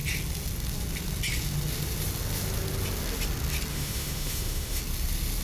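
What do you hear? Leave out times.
Egg fried rice sizzling in a large metal wok as it is stir-fried.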